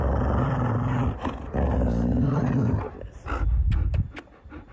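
Alaskan Malamute growling low and long while play-biting: two drawn-out growls, then a shorter one about three and a half seconds in.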